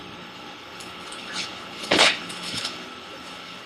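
A single sharp knock about two seconds in, with a few faint rustles before and after it, over a steady low hum.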